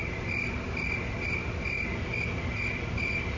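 A cricket chirping in an even rhythm, about two to three short chirps a second.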